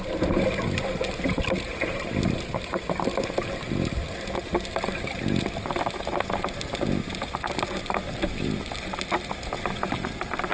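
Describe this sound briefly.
Muffled underwater noise of a freediver swimming down with a speargun.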